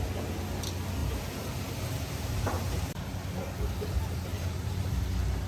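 Food sizzling in hot pans on a gas range over a steady low hum, with a couple of faint clicks.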